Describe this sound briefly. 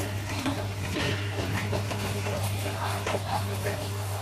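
A steady low electrical hum with faint, indistinct voices in the background.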